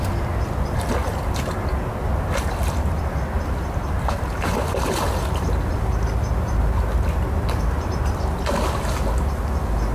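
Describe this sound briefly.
Water sloshing and lapping around a small boat, with a few scattered knocks against the boat, as an angler in it plays a hooked fish.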